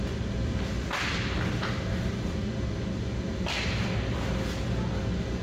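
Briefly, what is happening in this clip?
Hockey play.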